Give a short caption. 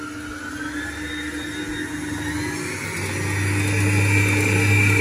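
Electric stand mixer running with its whisk, the motor whine rising steadily in pitch and getting louder as the speed goes up.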